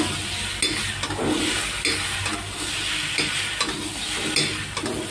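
Rice fara dumplings sizzling in ghee and green chutney in a metal kadhai. A metal spatula stirs them, scraping and clicking against the pan about once a second.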